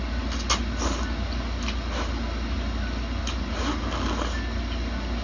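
A person slurping spicy instant ramen noodles off chopsticks: several short wet slurps and mouth smacks, the longest about three and a half seconds in, over a steady low hum.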